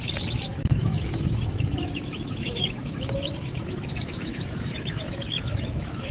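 Outdoor river ambience: a low, steady rumble with many short, high chirps and ticks scattered throughout.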